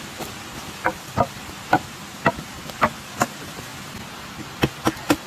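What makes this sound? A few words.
axe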